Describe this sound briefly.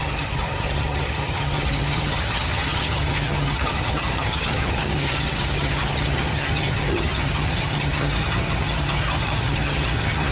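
1962 Ford Fairlane 500's engine running at a low idle as the car creeps forward, growing louder as it comes closer. Light clicks and crackles from the tyres rolling over brick pavers and dry leaves.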